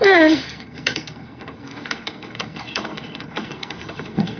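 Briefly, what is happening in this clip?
Light scattered clicks and taps of hands handling the plastic head of a Newgy Robo-Pong table tennis robot while refitting it and its screws.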